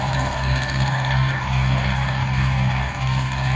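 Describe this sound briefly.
TAFE tractor's diesel engine running steadily while it pulls a PTO-driven rotary tiller through a field, a constant low engine drone with a few steady higher whining tones over it.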